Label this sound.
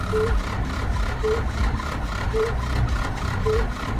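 tractor engine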